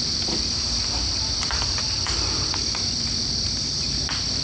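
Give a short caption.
Steady, high-pitched insect chorus, with a few short faint clicks here and there.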